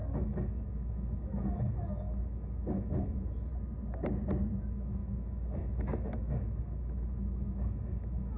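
Electric train heard from inside the cab running at low speed: a steady low rumble of wheels on rail, with sharp clicks as the wheels pass over rail joints and points, several close together about three, four and six seconds in.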